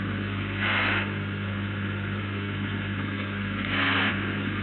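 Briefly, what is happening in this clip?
Steady electrical mains hum with hiss from the nest-box camera's audio.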